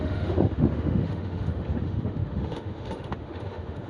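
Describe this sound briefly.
Motorcycle engine running at low speed over a rough dirt road, with scattered small clicks and rattles.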